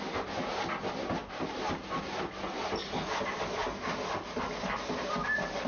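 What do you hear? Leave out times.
Heavily pregnant Doberman bitch panting rapidly and steadily, with a few brief whimpers.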